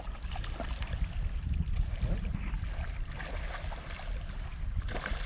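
Steady low rumble with faint water sounds and a few light clicks scattered through it.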